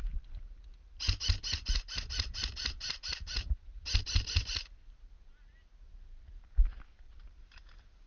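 Airsoft rifle firing plastic BBs on full auto in two bursts, a rapid even string of sharp shots lasting about two and a half seconds and then a shorter burst just after. A single thump follows near the end.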